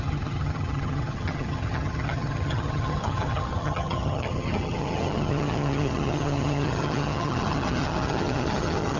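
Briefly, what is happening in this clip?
Farm tractor diesel engines running, with many short clattering rattles as tractors pull trolleys past.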